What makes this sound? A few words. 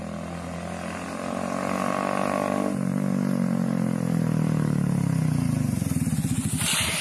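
motorcycle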